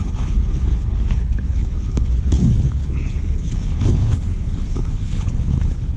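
Rough, rubbing handling noise as the straps and nylon fabric of a chest-worn bag and jacket are pulled and adjusted against the microphone, with a few sharp clicks of buckles. It stops abruptly near the end.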